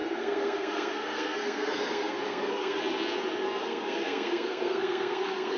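Engines of a pack of small open-wheel dirt-track race cars running together under power around the oval: a steady, dense, overlapping engine note with no letup.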